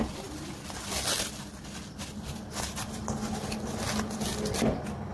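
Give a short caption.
Plastic cling film crinkling and rustling as hands fold it over a bowl, with a few sharp crackles.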